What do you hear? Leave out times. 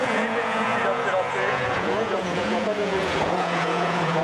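Dallara F393 Formula 3 single-seater racing uphill, its engine revving hard. The pitch climbs through each gear and drops between the climbs, over and over through the run.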